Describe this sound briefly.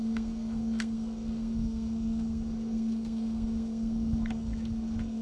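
A small engine on the fishing boat running at a steady, even hum. A few light clicks and rustles come over it as a fish is worked off the hook by hand.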